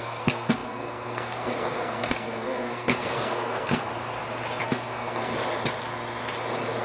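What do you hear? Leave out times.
Bissell vacuum cleaner running through its hose and plastic crevice tool on a shag rug: a steady motor hum with a high whine. Irregular sharp clicks and rattles sound over it as coins and grit knock against the nozzle.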